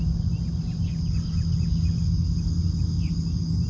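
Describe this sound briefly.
Steady chorus of dusk insects, an even high drone that holds throughout, over a low steady rumble.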